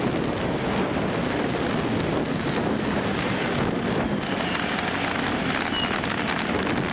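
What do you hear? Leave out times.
Wind rushing over the microphone of a moving motorbike, over the steady running of motorbike and scooter engines in dense street traffic.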